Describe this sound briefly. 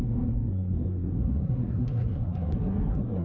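2015 Ford Mustang GT's 5.0-litre V8 through a Borla ATAK exhaust, heard from inside the cabin under hard driving, its pitch rising and falling again and again through gear changes and corners.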